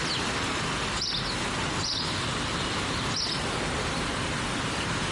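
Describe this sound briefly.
Steady outdoor background noise, an even hiss with a low rumble.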